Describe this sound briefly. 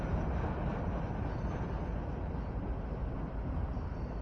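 Freight train passing through a grade crossing: a steady low rumble that eases off slowly.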